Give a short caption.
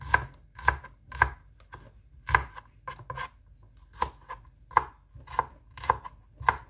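A knife slicing shallots on a cutting board.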